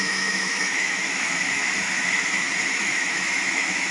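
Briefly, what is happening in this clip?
Large horizontal band sawmill running steadily as its blade cuts lengthwise through a big log on the carriage, a continuous high-pitched mechanical sound.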